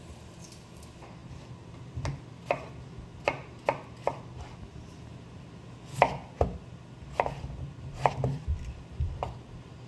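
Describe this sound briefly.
A knife chopping peeled potatoes on a cutting board: sharp, separate cuts in uneven runs with short pauses.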